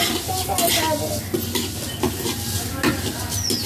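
Metal spatula stirring and scraping in an iron kadhai while oil sizzles, with several sharp clinks of the spatula against the pan.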